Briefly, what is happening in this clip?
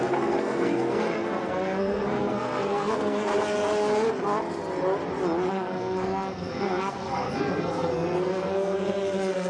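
Several short-course off-road race trucks running together around a dirt track, their engines revving up and down through the corners and gear changes, with several engine notes overlapping.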